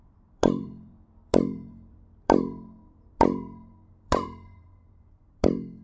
Taka-Töölö, Helsinki, Finland - Playing Sibelius Monument with hands
Binaural recordings. I suggest to listen with headphones and to turn up the volume.
Here I'm doing some "sound-tests" with Sibelius' monument. It's like a giant organ made with cylindrical metallic tubes, but it sounds good.
Recordings made with a Tascam DR-05 / by Lorenzo Minneci